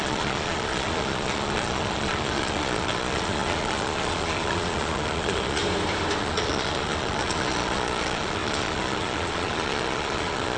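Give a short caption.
Long escalators running.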